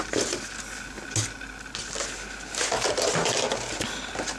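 Packaging being handled in a cardboard box: a couple of sharp knocks, then crinkling and crackling of a clear plastic blister tray as it is lifted out.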